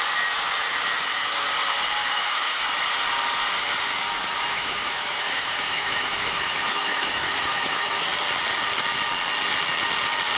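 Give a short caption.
Handheld angle grinder with a diamond blade cutting dry through a granite slab along a curved sink cutout line: a steady high whine over gritty grinding noise.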